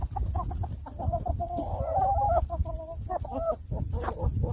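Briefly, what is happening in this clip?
Chickens clucking.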